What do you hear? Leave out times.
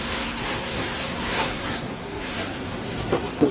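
Packing being pulled from a cardboard box.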